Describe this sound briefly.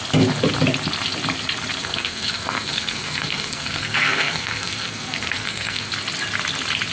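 Sliced garlic and onion sizzling in hot oil in a wok, a steady crackle of fine spits.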